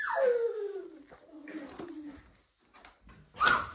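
A small child's wordless voice: one long whine falling steadily in pitch over about two seconds, trailing off into softer sounds. A knock near the end, like something set down on the wooden table.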